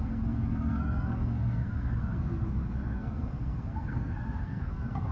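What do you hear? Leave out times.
Traxxas Slash radio-control truck's electric motor whining, its pitch rising and falling again and again with the throttle, over a steady low rumble.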